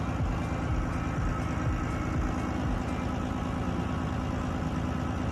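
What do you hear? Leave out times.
Detroit Diesel Series 60 12.7-litre inline-six diesel idling steadily, heard close up in the engine bay.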